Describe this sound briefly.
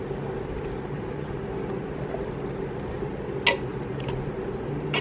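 Ice cubes clinking against the inside of a tall drinking glass of iced tea as it is tipped up to drink.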